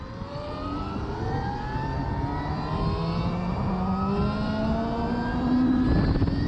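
Stark Varg electric dirt bike's motor whining under acceleration, the whine climbing steadily in pitch, with wind and road noise growing as speed builds.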